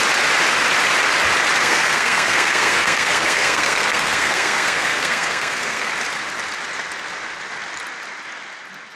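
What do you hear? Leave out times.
Large concert-hall audience applauding, steady and full for most of the time.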